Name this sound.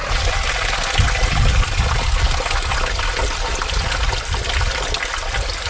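stream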